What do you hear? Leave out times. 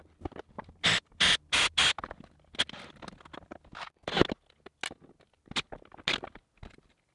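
Small clicks, taps and knocks of hands handling hinge hardware, screws and a cordless drill while fitting new hinges to a wooden cabinet door.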